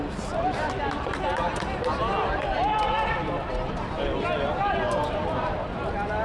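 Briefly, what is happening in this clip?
Voices shouting on a football pitch during play.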